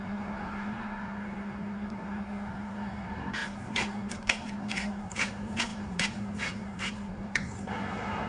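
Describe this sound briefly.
A kitchen knife cutting raw chicken breast into cubes on a plastic cutting board, its blade knocking the board in irregular sharp taps, over a steady low hum.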